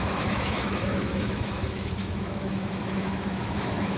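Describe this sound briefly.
Freight train of tank cars rolling past: a steady rumble of steel wheels on the rails with a low hum, clacking over the rail joints, and a few brief wheel squeals.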